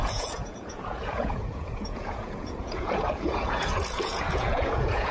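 Steady rushing noise of wind and lapping water while a spinning rod and reel are handled during a fish fight, with two brief brighter rustles. The sound cuts off abruptly to silence near the end.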